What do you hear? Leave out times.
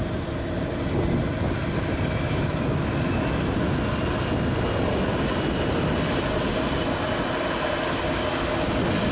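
Dornier 328 turboprop engine starting: a turbine whine climbs slowly and steadily in pitch over a steady hum and a low rumble.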